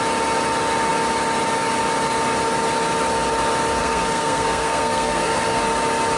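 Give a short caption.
Bissell CrossWave Cordless Max wet-dry vacuum running its self-cleaning cycle, the motor and brush roll spinning in the base tray with a steady whine.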